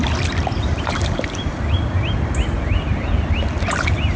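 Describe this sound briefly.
Waterside ambience: a steady low rumble with faint lapping and dripping of water around a dog wading in shallow water, and a few small clicks.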